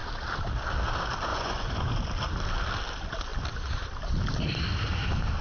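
Footsteps and rustling through dry forest undergrowth, with scattered twig snaps and the low rumble of wind and handling on a body-worn camera's microphone, strongest past the middle.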